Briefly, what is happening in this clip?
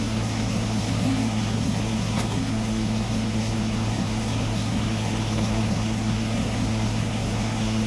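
Engine running steadily at a constant speed, with a few faint clicks over it.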